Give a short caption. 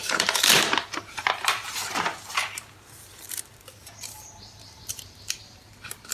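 Paper sleeve and gold foil wrapper of a Cadbury Dairy Milk Silk Bubbly bar being peeled and torn open by hand: irregular crinkling and tearing.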